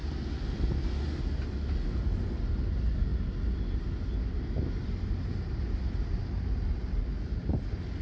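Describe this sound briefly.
Steady low rumble of a vehicle driving, with wind buffeting the microphone and a few brief knocks.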